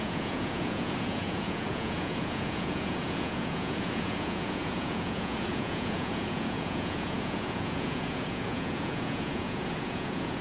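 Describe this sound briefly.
Battery-recycling production line machinery running, heard as a loud, steady, even rushing noise with a faint low hum underneath.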